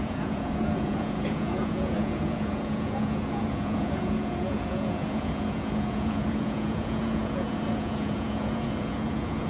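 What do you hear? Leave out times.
Steady hum of a Siemens C651 MRT train standing at a platform with its doors open, holding one low tone with no change in pitch, under faint voices.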